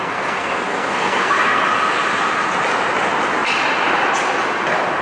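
Ice hockey play on an indoor rink: a steady wash of skates on the ice and arena noise, with two sharp clacks of sticks or puck a little before the end.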